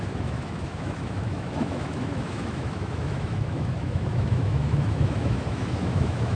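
Steady rush of shallow river water with wind buffeting the microphone, and a low rumble underneath that grows a little louder about four and a half seconds in.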